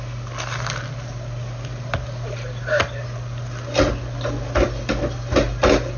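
Eating sounds at a table: a quick run of sharp clicks and taps starting about halfway through, from eating off a plastic tray, over a steady low hum.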